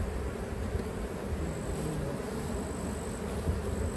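A honeybee colony buzzing in a steady hum, its bees stirred up as their nuc box is tipped open over the hive.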